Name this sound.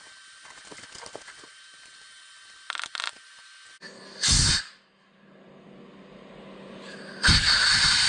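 air blow gun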